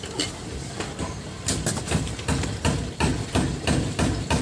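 A run of short, sharp knocks or taps, about two to three a second, beginning about one and a half seconds in.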